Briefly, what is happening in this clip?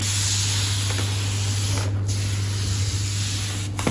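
Microfibre cloth scrubbing Bar Keepers Friend powder over a quartz worktop: a gritty, abrasive rubbing in quick back-and-forth strokes.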